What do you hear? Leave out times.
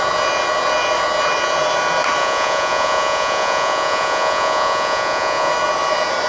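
Portable USB mini vacuum cleaner running steadily, a motor whine with several steady tones and a rush of air, as its nozzle sucks dust from between keyboard keys.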